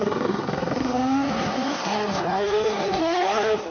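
A car engine revving, its pitch wandering up and down, with a high whine that rises over the first two seconds and then holds.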